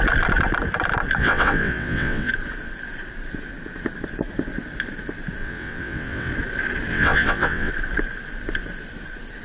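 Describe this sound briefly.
Mountain bike riding down a bumpy dirt trail: the bike and its parts rattling and clattering over roots and bumps, over a steady high buzz. The clatter comes in dense runs several times.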